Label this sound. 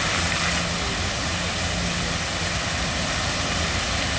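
water fountain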